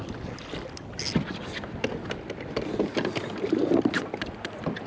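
Someone scrambling in a hurry along a rocky riverbank with the camera knocking about: a rapid, irregular jumble of knocks and scuffs over a steady rushing noise.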